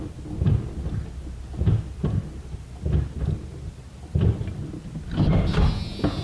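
Scattered light knocks and bumps of someone moving about in a vehicle, with a louder cluster of clunks and a brief rasp about five and a half seconds in.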